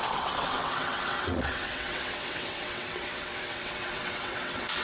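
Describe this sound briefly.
Canned Welch's white grape soda poured into a glass.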